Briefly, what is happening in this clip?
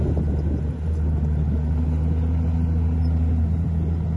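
Komatsu D51 bulldozer's diesel engine running under load as it pushes soil, its pitch sagging and recovering several times.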